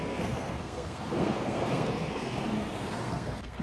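Sea waves washing onto a sandy beach: a steady rush of surf.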